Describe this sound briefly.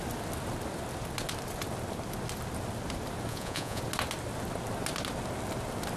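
Wood fire crackling.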